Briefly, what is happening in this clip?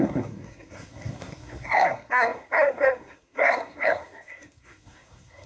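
A dog barking in quick runs of several barks, again and again, with short pauses between the runs.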